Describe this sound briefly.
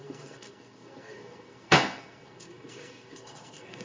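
Marker writing on paper: many short, faint scratchy strokes, broken by a few sharp knocks.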